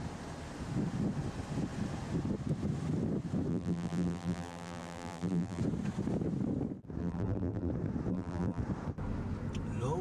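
Wind buffeting the camcorder microphone in uneven gusts, with a short dropout about six and a half seconds in.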